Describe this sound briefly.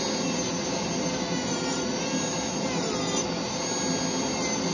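Dremel rotary tool running at high speed with a carving burr grinding into hard cedar: a steady high motor whine over the rasp of wood being cut. The whine dips briefly in pitch several times as the burr bites harder.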